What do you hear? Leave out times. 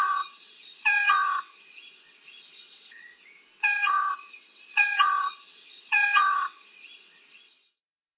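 Carrion crow cawing.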